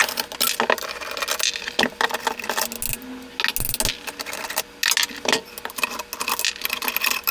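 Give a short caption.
An aluminium photomultiplier housing and its small metal parts being handled and taken apart by hand: irregular metallic clinks, rattles and short scrapes.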